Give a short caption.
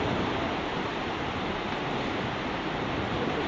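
Sea waves breaking and washing up on the beach, a steady rush of surf.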